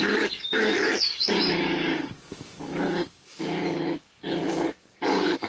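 Puppy play-growling in a string of short growls, about one a second, while biting and tugging at a plush toy.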